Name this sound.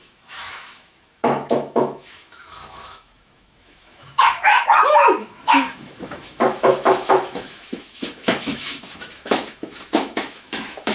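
dog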